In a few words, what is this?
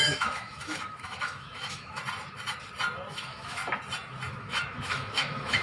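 hand tool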